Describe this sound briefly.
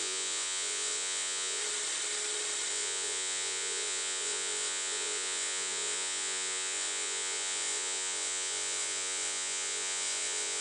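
9x20 benchtop CNC lathe running, an insert boring tool cutting the inner bore of a bearing adapter: a steady high hiss with a low hum that pulses regularly underneath.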